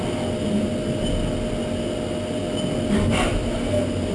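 Haas Super Mini Mill 2 CNC vertical mill running its program, the spindle and cutter milling the part with a steady running tone over constant machine noise. A short burst of hiss comes about two and a half seconds in.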